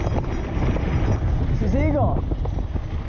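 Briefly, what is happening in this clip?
Wind buffeting the microphone while a gravel bike on wide 650b tyres rolls over loose dirt and gravel, the tyres crunching and the bike clattering over bumps.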